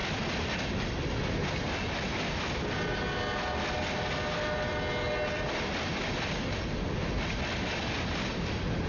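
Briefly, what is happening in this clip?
Norfolk Southern freight train cars rolling past close by, a loud steady rumble of wheels over the rails with clickety-clack.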